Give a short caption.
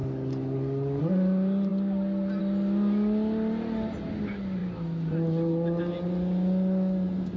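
Ferrari Monza SP2's 6.5-litre V12 pulling under load, heard from the open cockpit with wind noise.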